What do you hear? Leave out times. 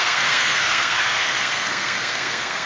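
Lionel Silver Spike Amtrak toy train, led by a powered Alco diesel unit, running along the track as a steady rolling rush of wheels and motor. It is loudest as the engine passes close by and grows gradually quieter as the train moves away.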